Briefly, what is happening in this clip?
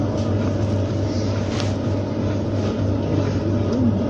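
A steady low mechanical hum under a constant even background noise, with faint murmurs of voices now and then.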